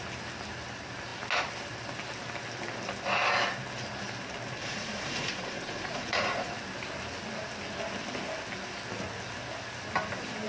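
Sweet-and-sour fish sauce simmering in a wok with a faint steady sizzle while a metal ladle stirs it. The ladle clacks sharply against the pan twice, with a short scraping swish through the sauce in between and a lighter tap near the end.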